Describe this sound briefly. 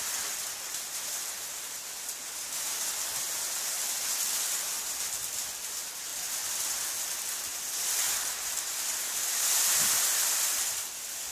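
Heavy rain and hail of a hailstorm pelting down in a dense, steady hiss.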